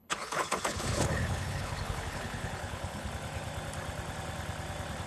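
A 2003 Toyota Matrix XRS's 2ZZ 1.8-litre four-cylinder engine is cranked over and catches after about a second, then idles with a steady pulsing beat. The cylinder-one misfire is still present.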